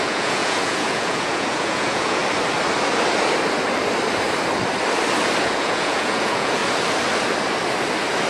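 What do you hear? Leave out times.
Ocean surf: waves breaking and washing towards the shore in a steady rush of noise.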